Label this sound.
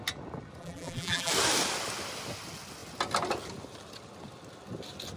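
concrete vibrator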